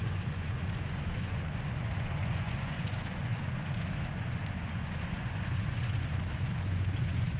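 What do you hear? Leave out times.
Space Shuttle launch: its solid rocket boosters and main engines firing during ascent, a steady deep rumble with a rough hiss above it.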